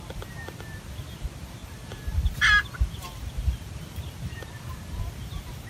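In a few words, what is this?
junglefowl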